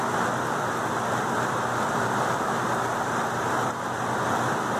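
Heavy rain pouring down, a steady rushing hiss that stops abruptly near the end.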